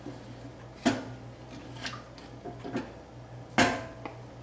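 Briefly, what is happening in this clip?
Wooden spoons knocking and scraping against an enamelware roasting pan as a pork roast is turned over in it, with scattered sharp clatters.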